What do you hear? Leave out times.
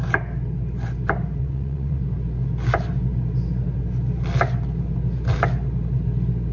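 Chef's knife chopping an onion on a wooden cutting board.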